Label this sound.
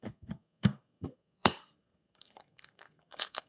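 foil card pack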